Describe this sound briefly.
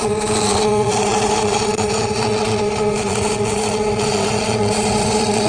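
Wire-feed (MIG) welding arc, a continuous crackling hiss with a steady hum beneath it, as a stay bolt is welded to the plate.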